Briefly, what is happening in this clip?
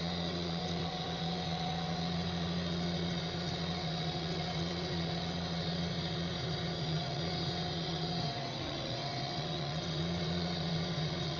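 Tractor engine running steadily while driving a grass tedder across the field, a constant drone with a steady whine over it.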